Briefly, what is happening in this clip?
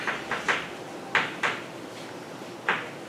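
Chalk writing on a blackboard: a quick, irregular string of short scratches and taps as symbols are written, over steady room noise.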